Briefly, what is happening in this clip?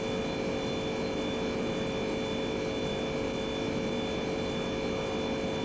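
Steady electrical hum with hiss: background noise of the recording with a few constant high tones, unchanging throughout.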